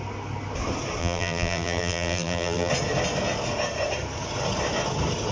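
Metal lathe running: a steady motor hum, joined about a second in by a louder, harsh metallic scraping and rattling with scattered clicks.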